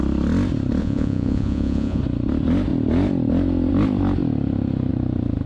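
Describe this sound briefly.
Quad engine running with a fast, steady pulse.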